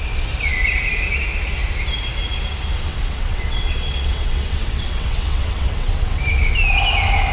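Wild birds calling, several short high phrases, the longest near the end, over a steady low rumble.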